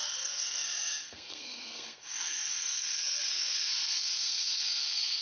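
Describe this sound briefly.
Air blown steadily through a drinking straw into slime, inflating a slime bubble.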